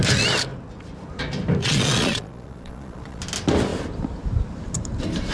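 DeWalt 20V cordless drill whirring in two short runs as it backs out the screws of a packaged gas unit's sheet-metal access panel, followed by a sharp click and rattling as the panel is handled.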